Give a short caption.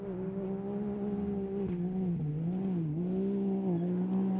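Can-Am side-by-side competition buggy driven hard on dirt: the engine revs up and down repeatedly through gear changes and throttle lifts.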